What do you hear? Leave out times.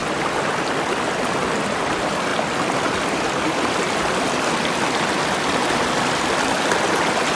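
Shallow mountain stream flowing steadily over a rocky bed.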